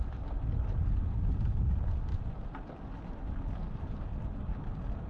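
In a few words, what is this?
wind noise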